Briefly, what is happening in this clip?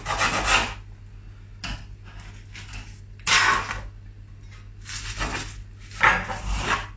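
Kitchen knife cutting cooked chipolata sausages in half on a plastic chopping board: a series of short scraping strokes as the blade goes through and rasps on the board.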